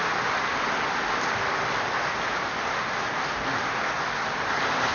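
A large crowd applauding, dense clapping that holds steady throughout.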